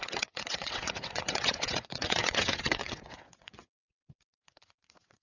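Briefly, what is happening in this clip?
Plastic food packets crinkling and being torn open, with small clicks and taps as food pieces are dropped into a plastic tray. The sound comes in irregular bursts with brief quiet gaps between them.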